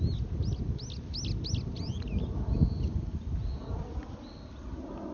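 A small bird singing: a quick run of about seven high chirps that rise and fall, then a few short high whistles. A low rumble runs underneath.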